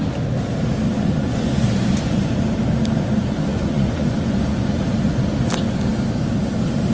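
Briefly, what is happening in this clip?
Steady low rumble of a bus's engine and road noise, heard from inside the passenger cabin, with a few faint clicks.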